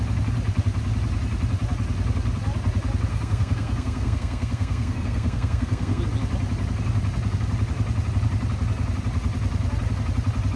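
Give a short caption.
ATV quad bike engine running steadily with a fast, even pulse, the low drone of a ride underway.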